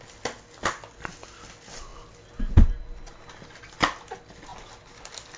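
Plastic shrink-wrap crinkling and tearing off a cardboard trading-card box as it is opened, in short scattered crackles. A dull thump comes about two and a half seconds in.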